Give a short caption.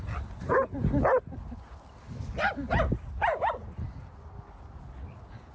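A group of dogs playing rough together, giving short barks and yelps now and then.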